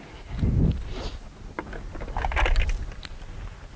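Wind buffeting the microphone in two low, uneven rumbling gusts, with a few faint footsteps on pavement.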